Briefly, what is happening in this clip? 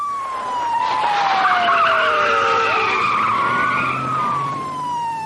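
Police car siren wailing in slow falling and rising sweeps over car engine and road noise.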